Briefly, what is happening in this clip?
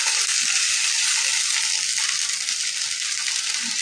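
Tofu, shrimp and chilli frying in a shallow sauce in a non-stick wok: a steady sizzling hiss.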